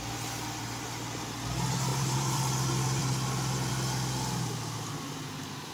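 Engine of a tracked rice carrier loaded with rice sacks, running steadily as it drives past: it grows louder about one and a half seconds in, then fades away near the end.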